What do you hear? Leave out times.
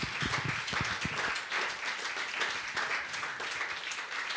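Congregation applauding: many hands clapping in a dense, even patter.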